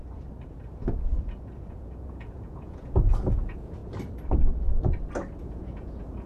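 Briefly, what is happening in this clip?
Spinning reel (Penn Clash II 3000) turning with a faint, steady ticking as the lure is worked.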